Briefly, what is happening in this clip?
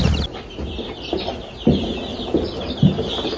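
A brood of baby chicks peeping continuously in a dense, high-pitched chorus, with scattered short knocks and rustles from handling.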